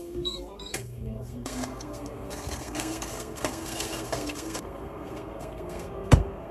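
A slice of bread handled in a dry non-stick frying pan: a soft hiss with light clicks and taps, then one louder thump about six seconds in.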